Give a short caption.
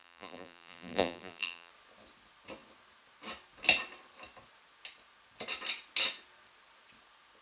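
Metal parts of a heavy hand-operated grommet press knocking and clinking together as it is assembled: irregular sharp knocks.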